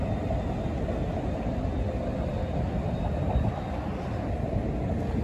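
City street traffic at an intersection: cars and streetcars running, a steady rumble with no single event standing out.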